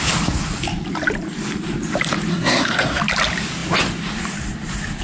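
Water trickling and sloshing over a steady low hum, with a few sharp clicks or knocks, the clearest about one and a half seconds in and again about three and a half seconds in.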